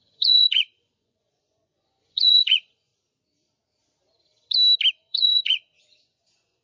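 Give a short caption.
Prenjak kepala merah, a rufous-headed tailorbird, singing loud, sharp call notes in a repeated series. Each call is a quick high note dropping lower.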